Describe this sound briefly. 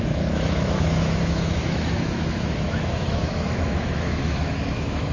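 Street traffic: motorbikes and cars passing on the road.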